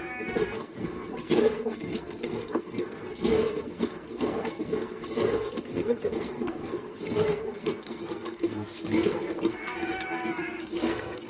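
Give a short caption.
Traditional clay-pot butter churn.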